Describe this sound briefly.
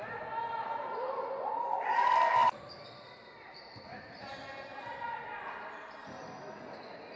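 Basketball game sound in a large echoing sports hall: a ball bouncing on the court floor amid players' voices calling out. The sound cuts off abruptly several times where one play gives way to the next.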